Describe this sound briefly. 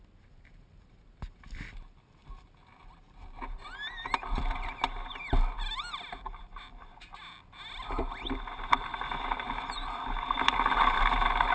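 Soft knocks and handling noises.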